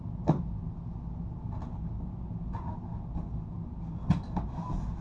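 Cardboard drone box being handled and opened by hand: sharp knocks and taps, one about half a second in and a cluster of three near the end, over a steady low rumble.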